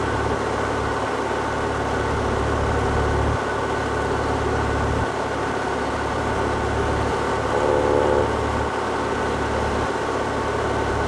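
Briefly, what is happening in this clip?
Cessna 172's piston engine and propeller running steadily in flight, heard from inside the cabin as a loud, deep drone with air rushing past.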